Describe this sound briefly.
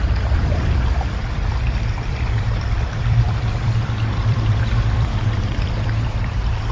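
Small stream trickling and splashing over rocks, with a steady low rumble underneath.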